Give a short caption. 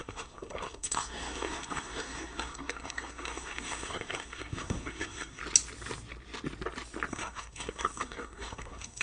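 A person chewing a mouthful of sea squirt bibimbap and shredded radish salad close to the microphone: steady wet chewing and crunching full of small clicks.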